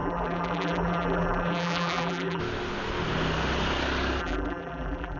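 Motor vehicle engine running nearby: a steady low hum, with a louder rush of noise about two seconds in.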